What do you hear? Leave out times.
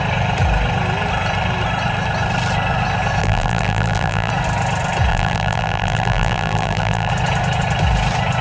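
Small electric motor on a homemade toy tractor running steadily, driving a mini water pump.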